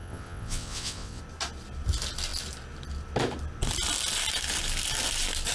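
Card-pack wrappers being crumpled and handled by hand: a few short rustles at first, then steady crinkling from about three and a half seconds in.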